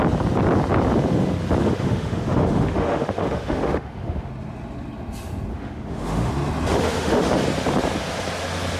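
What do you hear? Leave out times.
Clark forklift with a hay squeeze attachment running as it drives and turns on a gravel road; the engine sound swells and drops several times.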